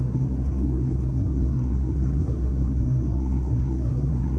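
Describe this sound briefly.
Steady low rumble inside the cabin of a Boeing 757-232, from its Pratt & Whitney PW2037 engines and the airflow, with a constant low drone and no change in pitch.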